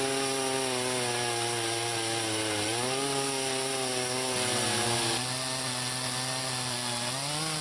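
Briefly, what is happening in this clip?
Stihl gas chainsaw fitted with a micro mini chainsaw mill, ripping lengthwise through a cherry log.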